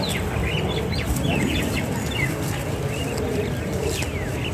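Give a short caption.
Many birds chirping in short, quick calls all through, over a low steady rumble.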